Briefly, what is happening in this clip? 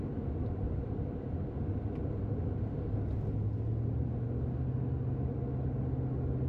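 Steady low rumble of road and engine noise inside a moving car.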